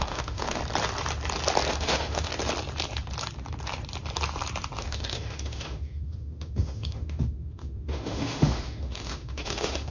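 Thin plastic packaging crinkling and tearing as a small plastic packet is handled and pulled open. The crinkling drops away for about two seconds a little past the middle, then starts again.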